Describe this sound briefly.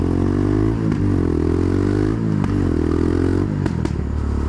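Quad bike engine accelerating through the gears, its pitch climbing and breaking at about three shifts.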